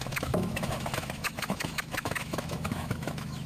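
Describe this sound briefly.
A horse's hooves striking a dirt arena at a canter, a quick uneven run of hoofbeats.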